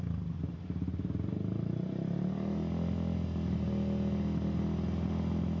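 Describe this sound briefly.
Yamaha R15 VVA's single-cylinder 155 cc engine breathing through an aftermarket R9 H2 series exhaust with a deep, bassy note, idling and being revved by hand on the stand. The revs swell and drop a few times.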